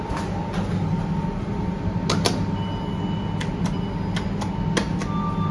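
Buttons on a Schindler freight lift's stainless-steel car operating panel clicking as they are pressed, a dozen or so sharp clicks with the loudest pair about two seconds in, over a steady low hum. A thin high beep sounds for about a second near the middle, and a steady lower tone starts near the end.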